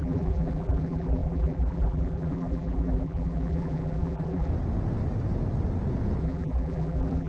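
BMW R1200GS Adventure flat-twin engine running at a steady road speed, mixed with wind rushing over the microphone. Loud and even, with no revving or gear changes.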